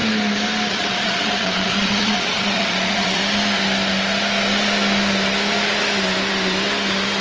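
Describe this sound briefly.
Turbocharged diesel engine of a Pro Stock pulling tractor held at full throttle through a pull, hauling the weight sled. The engine note stays loud and nearly constant in pitch, wavering slightly as the tractor drags the sled down the track.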